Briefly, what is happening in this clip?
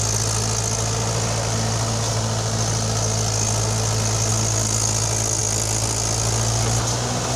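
Mahindra 575 DI XP Plus tractor's four-cylinder diesel engine running steadily while pulling a trolley fully loaded with soil.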